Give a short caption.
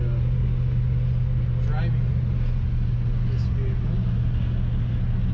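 1967 Plymouth Fury III heard from inside the cabin while driving: a steady low engine drone with road noise.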